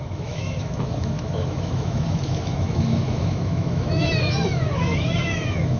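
Domestic cat meowing to beg for its dinner: a faint short meow about half a second in, then two longer meows near the end, over a steady low hum.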